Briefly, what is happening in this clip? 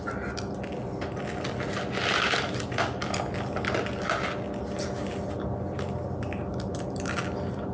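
A person eating close to the microphone: soft mouth and chewing sounds.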